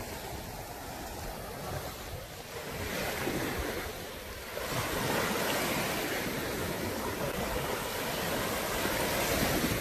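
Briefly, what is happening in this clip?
Small waves breaking and washing up a sandy shore.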